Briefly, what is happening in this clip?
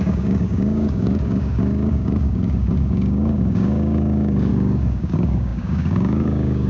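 Off-road vehicle engine running under way, its pitch repeatedly climbing and dropping as it revs up and eases off.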